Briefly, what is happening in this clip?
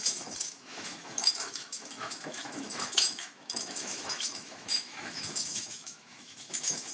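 Two corgis play-fighting on a duvet.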